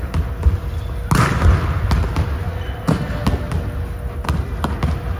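Volleyballs smacking and bouncing on a hardwood gym floor, the hits echoing through a large hall. One loud smack comes a little under one and a half seconds in, followed by lighter thuds scattered through the rest.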